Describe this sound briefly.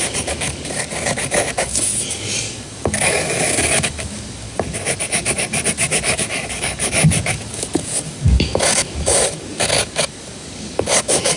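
Drawing strokes on paper: the tip rubs and scratches across the sheet in repeated strokes.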